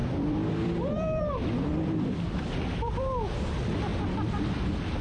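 Jet ski engine running at speed over choppy waves, its pitch wavering up and down as the hull rides the swell, with water spray hissing and wind buffeting the microphone. Twice, about a second in and again near halfway, a brief whine rises and falls.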